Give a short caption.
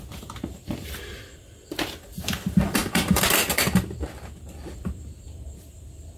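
Hands handling a plastic hard-shell gun safe and a paper sheet on a wooden bench: rustling and scattered clicks.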